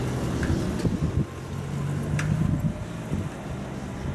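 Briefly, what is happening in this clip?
A motor vehicle's engine running on the street, a steady low rumble with wind noise on the microphone.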